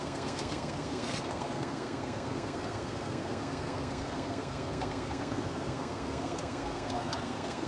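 Steady background hiss with a few faint, light clicks and taps from hands handling the plastic Bluetooth speaker case and its small parts.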